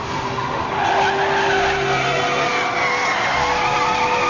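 Car tires squealing in a long, wavering skid as cars are driven hard, over the sound of a car engine.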